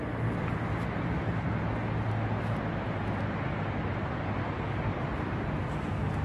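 Freight train of tank wagons rolling past at close range: a steady rumble of steel wheels on the rails with a low hum underneath.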